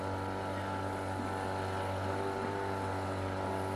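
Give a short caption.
Racing hydroplane boat engine approaching, with a steady pitch, fading in and growing steadily louder throughout.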